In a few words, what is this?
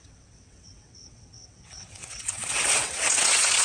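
rustling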